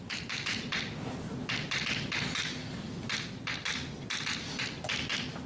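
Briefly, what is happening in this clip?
Chalk tapping and clicking on a blackboard while writing: a quick, irregular run of sharp taps over a faint steady hum.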